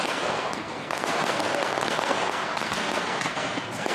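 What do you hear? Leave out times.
Fireworks display: a dense, continuous crackling with many quick sharp pops from bursting crackle stars.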